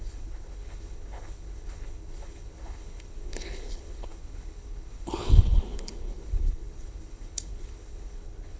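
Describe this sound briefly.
Small hex key working grub screws into the cutter and probe holders of a Condor Dolphin XP-005 key-cutting machine: faint, scattered metallic clicks and ticks.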